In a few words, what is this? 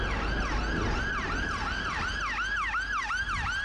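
ambulance siren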